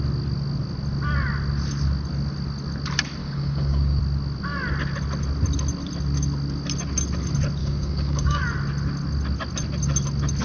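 Three short, harsh animal calls a few seconds apart, over a steady low hum and a faint high whine, with a couple of sharp clicks.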